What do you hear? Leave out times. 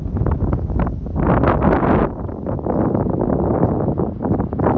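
Wind buffeting a phone microphone outdoors: a loud, gusting rumble that rises and falls throughout.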